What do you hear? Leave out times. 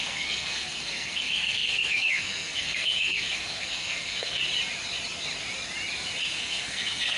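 A chorus of many small forest birds, chirping and twittering continuously.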